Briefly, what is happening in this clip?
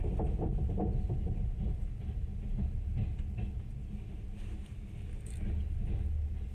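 Steady low rumble of a train running on the rails, heard from inside a passenger carriage.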